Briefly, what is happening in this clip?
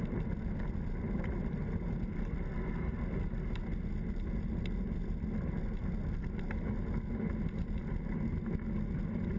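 Steady low rumble of wind on the microphone of a camera on a moving mountain bike, mixed with tyres rolling on a gravel track.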